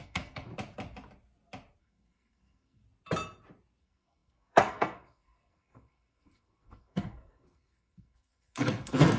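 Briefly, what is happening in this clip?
Countertop blender mixing crepe batter of milk, eggs, flour and melted butter. It is pulsed in a quick series of short bursts, and there are a few knocks.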